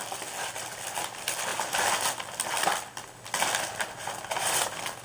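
Paper and packing material rustling and crinkling as hands rummage inside a cardboard shipping box, in several uneven swells.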